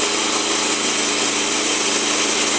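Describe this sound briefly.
Portable band sawmill running, its band blade cutting lengthwise through a dead black cherry log.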